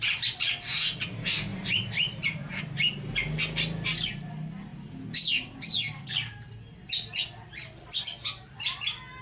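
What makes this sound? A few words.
shrike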